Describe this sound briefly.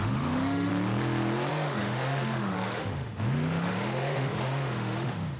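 Rock bouncer buggy's engine revving hard under load on a steep hill climb, the pitch rising and falling over and over with repeated throttle blips.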